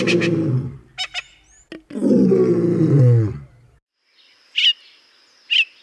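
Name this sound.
starling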